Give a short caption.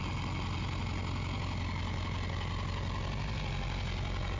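Ford 7.3 Powerstroke turbo-diesel V8 idling steadily, an even low rumble with no revving.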